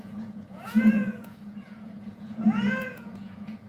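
Domestic cat meowing twice, each meow rising then falling in pitch, over a steady low hum.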